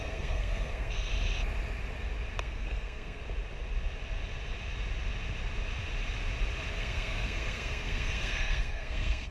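Airflow rushing past a paraglider in flight, buffeting the camera's microphone: a steady wind rush with a heavy low rumble. A single faint click about two seconds in.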